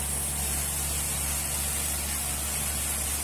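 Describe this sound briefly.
Large band sawmill running steadily, its blade cutting lengthwise through a big trembesi (rain tree) log: a constant low motor hum under a strong high hiss.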